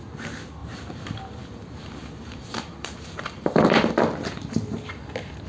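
Tarot cards being gathered up off a cloth-covered table by hand: soft sliding and rustling of the cards, with a louder burst of handling about three and a half seconds in.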